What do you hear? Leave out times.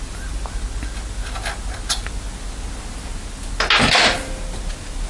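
Aluminium drill-guide block being lifted off a motorcycle cylinder head by hand: a few light metal clicks.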